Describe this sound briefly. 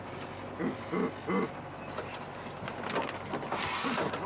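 A vehicle's engine running steadily while it drives, with people's voices calling out over it several times.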